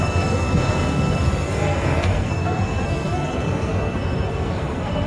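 Rear cars of a CSX freight train rolling away on the rails: a steady rumble of wheels on track, slowly fading, with a faint steady high tone over it.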